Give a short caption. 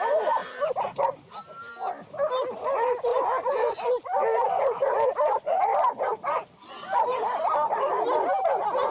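Several hunting dogs barking and yelping almost without pause, many calls overlapping, as they hold a wild boar at bay.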